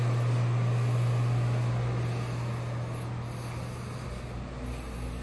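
Steady low hum of a ventilation fan with a rush of air over it, growing quieter about halfway through.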